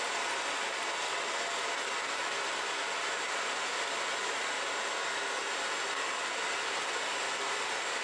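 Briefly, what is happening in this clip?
Blowtorch flame hissing steadily against the hot cylinder of a Stirling engine, with the engine's crank linkage and flywheel running.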